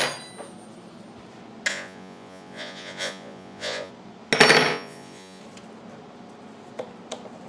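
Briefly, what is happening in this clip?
Metal clinks and clatter of mounting bolts and hand tools being handled while bolting an engine onto an edger's steel deck.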